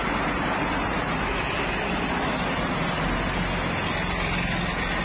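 Steady road traffic noise: a continuous rushing hum of cars moving on a city road.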